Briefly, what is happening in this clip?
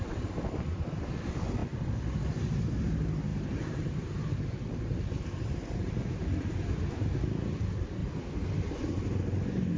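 Onboard sound of a motorcycle riding in slow, congested traffic: its engine running, with a steady low rumble of wind on the microphone and passing vehicles around it.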